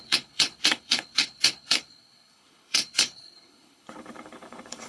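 Light hammer taps driving a reamed wooden dowel collar onto a 3/16 inch steel rod to hold a ball bearing in place, about four taps a second for two seconds, then two more taps near the end.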